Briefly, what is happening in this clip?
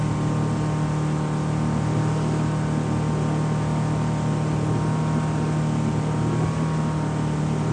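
An engine running at a steady speed: a constant, even drone that does not rise or fall.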